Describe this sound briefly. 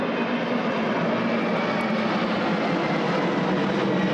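An aircraft flying past with its engine running as a steady rushing roar.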